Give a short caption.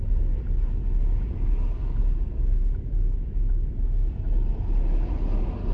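Steady low rumble heard from inside a stopped vehicle, with two louder swells of passing road traffic.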